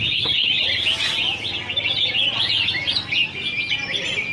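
Several caged red-whiskered bulbuls singing at once, a dense chorus of quick, overlapping warbling phrases, with one held whistle near the end.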